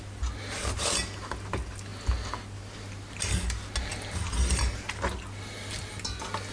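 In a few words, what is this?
cleaver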